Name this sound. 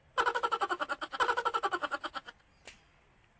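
laughter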